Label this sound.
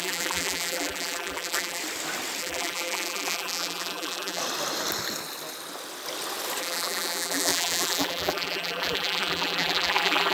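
stream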